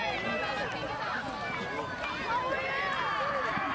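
Football crowd and sideline voices shouting and cheering over one another as a play runs, many voices overlapping with no single speaker standing out.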